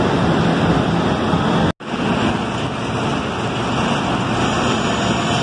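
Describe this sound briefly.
Woodworking machines running steadily.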